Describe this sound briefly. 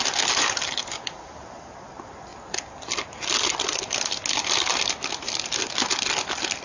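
Crinkly plastic instant-ramen packet being handled, torn open and emptied of its noodle block.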